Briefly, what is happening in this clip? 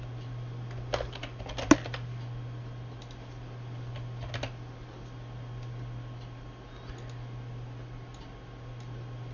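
Computer keyboard keystrokes and mouse clicks, sparse and irregular.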